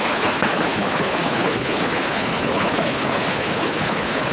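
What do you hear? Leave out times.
Ocean surf washing and breaking, with wind buffeting the microphone. The sound changes abruptly a few times where the recording cuts.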